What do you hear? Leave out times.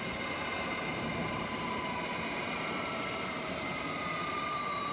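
Electric drive motor and inverter whine of a third-generation Honda Insight (i-MMD hybrid) running in EV mode with the engine off, heard from the engine bay over road noise.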